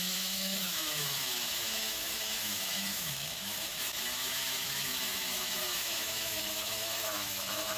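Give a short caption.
Bench grinder wire wheel running with a wavering whir as the knurled steel part of a tap reseating tool is pressed against it to clean off rust.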